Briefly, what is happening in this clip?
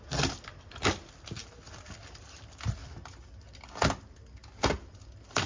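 Box cutter slicing through packing tape and cardboard on a shipping box: a series of short, sharp scraping cuts and cardboard cracks, about nine, unevenly spaced.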